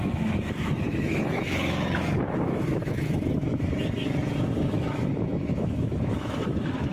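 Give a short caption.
Steady rumbling traffic and road noise on a highway, heard from a moving bicycle.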